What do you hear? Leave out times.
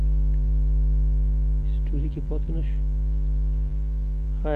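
A steady, low electrical hum carried on the recording.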